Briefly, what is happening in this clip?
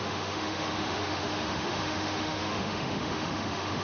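Cummins L10 turbo diesel engine of a bucket truck running steadily with the PTO engaged, powering the boom hydraulics.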